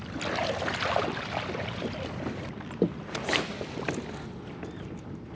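Water splashing and lapping close around a kayak, a crackle of small splashes with a single knock on the hull about three seconds in.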